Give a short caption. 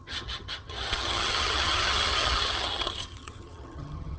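A long draw on a dual-coil rebuildable dripping tank atomizer, fired at about 100 watts: a few soft clicks.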